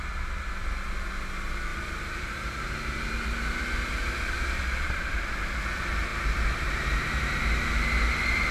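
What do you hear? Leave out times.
1991 Camaro Z28's 305 TPI V8 running hard on track.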